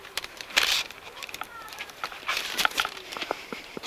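Foil wrapping of a flower bouquet crinkling in short, faint rustles as it is handled.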